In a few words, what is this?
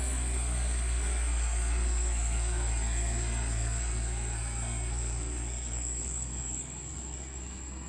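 truck engine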